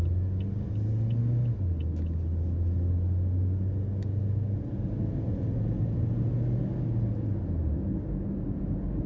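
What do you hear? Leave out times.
Car engine and road noise heard inside the cabin while driving, the engine note rising and dropping as the car accelerates and changes gear.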